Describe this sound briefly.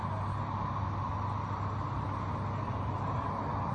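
Steady running noise of the Heathrow Express electric train, heard inside the passenger carriage: a low hum under an even rushing hiss.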